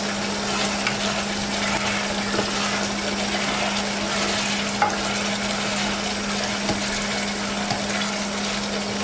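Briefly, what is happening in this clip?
Chicken pieces sizzling as they fry in spice paste in a saucepan, stirred with a spatula that scrapes and knocks against the pot.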